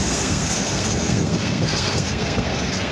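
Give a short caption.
Steady, loud engine and road noise from inside a moving local bus, with traffic passing close outside the window.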